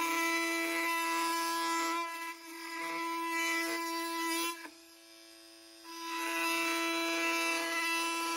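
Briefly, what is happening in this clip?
Oscillating multi-tools running at top speed, 20,000 oscillations per minute, plunge-cutting their blades down into a wooden beam.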